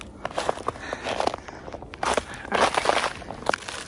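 Footsteps of a person in boots walking on a snowy trail, pressing into snow and wet leaf litter, in an uneven series of steps.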